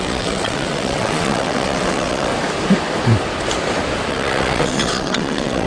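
Rough sea surf washing against a rocky shore, with wind buffeting the microphone as a steady rushing noise. A few sharp clicks and two dull thumps come about three seconds in.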